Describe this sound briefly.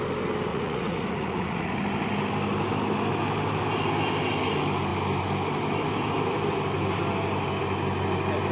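Caterpillar hydraulic excavator's diesel engine running steadily under load as it digs mud.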